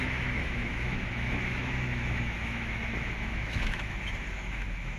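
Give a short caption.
Vehicle engine running with a steady hiss of wind and road noise, heard from inside the vehicle as it drives a rough dirt mountain track.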